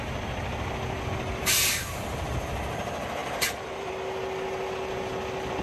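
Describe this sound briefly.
Heavy diesel truck idling with a steady low rumble and hum.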